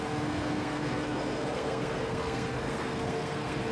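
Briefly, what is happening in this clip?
High-speed router spindles of a two-head CNC slot-mortising machine running with a steady, high-pitched whine over general woodshop machine noise.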